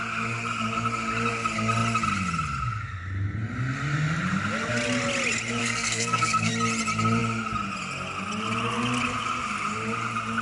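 Toyota GT86's flat-four engine held high in the revs while the rear tyres squeal continuously through drifting donuts. The revs dip and climb again about two and a half seconds in, and drop away near the end.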